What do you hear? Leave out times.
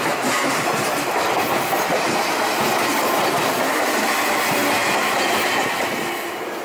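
Odakyu Romancecar electric express train passing close by over a level crossing, its wheels clacking steadily over the rail joints.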